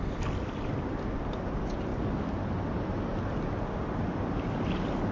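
Steady wind rushing over the microphone together with choppy river water lapping against a concrete bank, with a few faint ticks.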